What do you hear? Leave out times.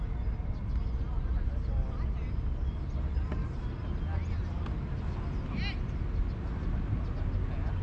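Scattered distant voices of softball players calling out across an open field, over a steady low background rumble.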